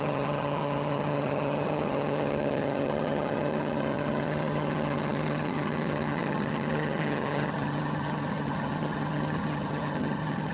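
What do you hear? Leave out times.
An engine running steadily.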